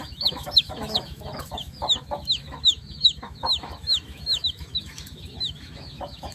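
A newly hatched chick peeping, a steady run of short, high, falling peeps about three a second.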